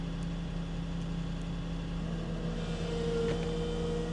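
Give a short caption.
Heavy truck diesel engine running steadily at a constant speed.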